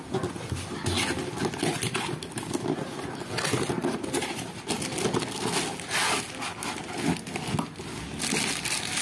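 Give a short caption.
Packaging being handled during an unboxing: a cardboard figure box opened and a clear plastic bag crinkling and rustling in irregular bursts, with scrapes and crackles.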